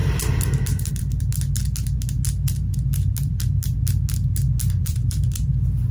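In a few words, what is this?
fingernails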